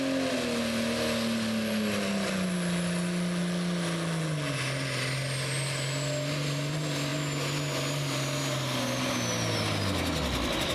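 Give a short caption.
Turbocharged diesel engine of a Light Pro pulling tractor revving up and pulling the sled under load.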